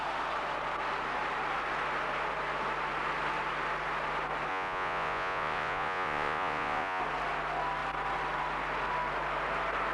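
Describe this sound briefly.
Opera house audience applauding steadily, with a few faint calls from the crowd over it.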